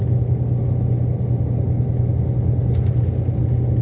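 Steady low rumble of a moving vehicle heard from inside the cabin, with one brief click about three seconds in.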